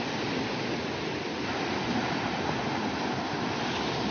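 Steady rushing noise of small waves breaking and washing up a sandy beach.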